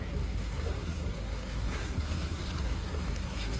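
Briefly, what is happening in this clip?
Idling cars queued at a closed level crossing: a steady low rumble with a few faint clicks.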